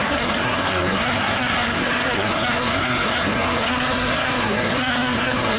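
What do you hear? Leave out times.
Hillman Imp race car's rear-mounted four-cylinder engine, heard loud from inside the cabin, held at steady high revs.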